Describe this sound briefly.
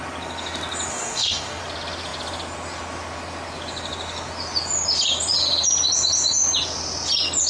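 Small songbirds singing: a few short, high chirps.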